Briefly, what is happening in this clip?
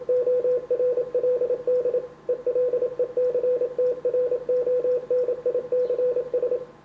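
Ham radio transceiver's CW sidetone.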